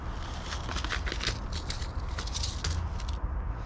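Paper seed packet crackling and rustling as it is handled, with scattered small clicks and taps, over a steady low rumble.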